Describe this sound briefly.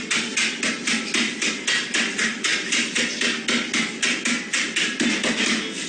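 Spatula handle pounding a dry, crumbly food inside a zip-top plastic bag on a table, crushing it to crumbs.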